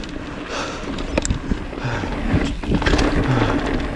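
Mountain bike rolling over a dirt and gravel trail: steady tyre noise from the knobby tyres, with a few sharp clicks and rattles from the bike over bumps.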